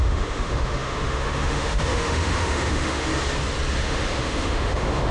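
A car passing on the road close by, its tyre and engine noise swelling and fading over a few seconds, over a low wind rumble on the microphone.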